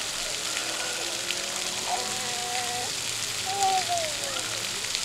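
Children's faint, distant voices at play: one held call about two seconds in, then a louder call that falls in pitch around four seconds in, over a steady outdoor hiss.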